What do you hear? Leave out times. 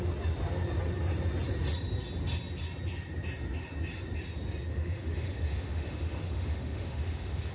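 Norfolk Southern freight cars rolling past close by: a loud, steady rumble of steel wheels on rail.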